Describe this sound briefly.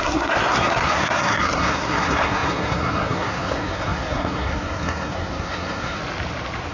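Fat e-bike tyres crunching over a gravel driveway as the bike pulls away, fading steadily as it rides off.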